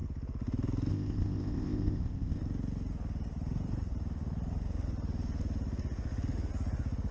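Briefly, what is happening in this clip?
Husaberg FE450 four-stroke single-cylinder enduro bike engine revving up and down in repeated throttle bursts.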